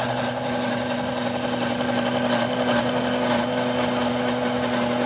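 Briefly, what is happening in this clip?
Metal lathe spinning a steel shaft in its chuck.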